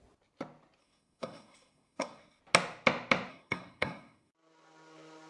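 Eight sharp wooden knocks, coming closer together toward the middle, as glued pine divider strips are tapped down into a wooden compartment box by hand. About four and a half seconds in, a random orbital sander starts up with a faint, steady hum.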